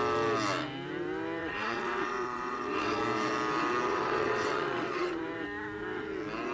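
A herd of cows mooing together, many long calls overlapping one another without a break.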